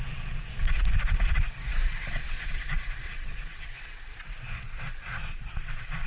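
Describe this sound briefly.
Wooden sledge sliding fast over a packed-snow track: the runners hiss and clatter over the snow, with a low wind rumble on the microphone.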